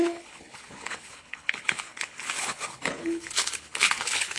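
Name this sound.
paper packet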